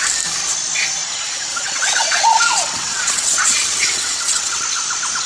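Birds chirping and calling in forest, with curving, swooping notes around the middle and a fast run of repeated notes, about eight a second, near the end, over a steady high hiss.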